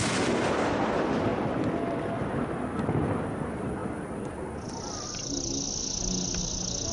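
Homemade 2-inch cylindrical salute shell bursting with one loud bang, followed by a rumbling echo that fades over several seconds. Insects chirp steadily in the second half.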